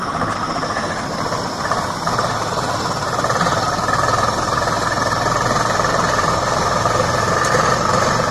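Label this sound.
engine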